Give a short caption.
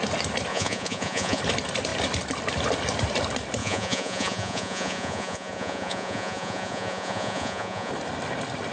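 Large pot of rice boiling hard over an open wood fire.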